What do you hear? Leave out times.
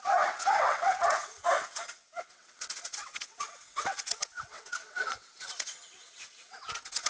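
A pack of Serbian hounds baying over and over in short clustered cries, giving tongue as they run a hare's scent.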